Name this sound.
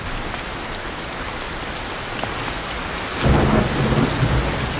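rain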